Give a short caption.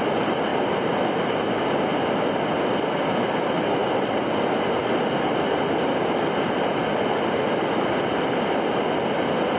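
Steady rushing of fast-flowing stream water, an even noise with no breaks or changes.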